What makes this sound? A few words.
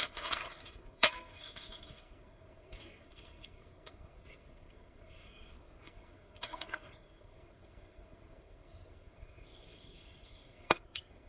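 serving utensils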